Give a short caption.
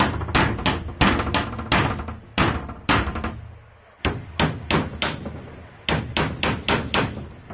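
Claw hammer driving nails through a wooden batten into plank wall boards, in quick runs of sharp strikes with short pauses between nails.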